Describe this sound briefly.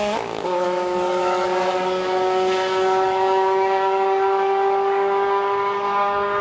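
Ferrari 360 GTC race car's 3.6-litre F131 90° V8 running at high revs.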